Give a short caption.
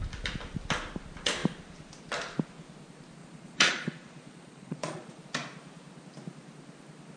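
Cardboard boxes knocked and scuffed by a playing cat: scattered irregular taps and thumps.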